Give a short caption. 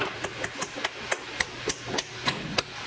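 Hammer tapping small nails into a stacked leather heel on an upturned work boot.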